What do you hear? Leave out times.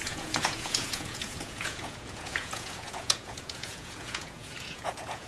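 Pencils scratching and tapping on test papers in a quiet room full of people writing, with papers rustling.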